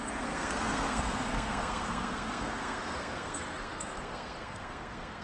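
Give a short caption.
Steady rushing outdoor noise by a river.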